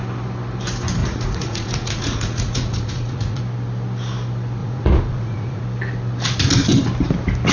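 Miniature pinscher's claws clicking quickly on a tile floor as it walks, with a single loud thump about four and a half seconds in and more scattered clicks and taps near the end.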